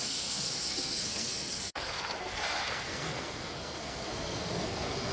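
Chicken deep-frying in a pot of oil, a steady high sizzle, which cuts off abruptly about one and a half seconds in. It gives way to surf washing up over a rocky shore, rising and falling.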